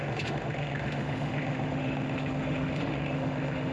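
Compact front-loader tractor's engine idling steadily, its note shifting slightly about half a second in, with a couple of short sharp clicks over it.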